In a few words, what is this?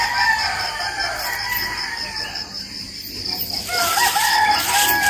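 rooster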